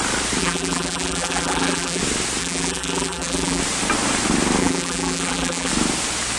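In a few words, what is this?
cat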